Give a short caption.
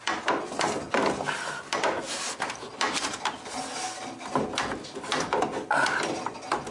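Sheet-metal lower access panel of a 1970s Sears dishwasher being worked loose and pulled off by hand: a run of knocks, clicks and rattling scrapes.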